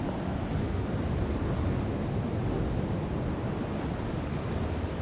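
Rough sea surf breaking on a rocky shore: a steady, loud wash of waves, with wind buffeting the microphone.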